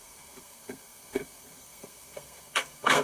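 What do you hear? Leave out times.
Small clicks and taps from a dress form's pole being screwed into its tripod stand.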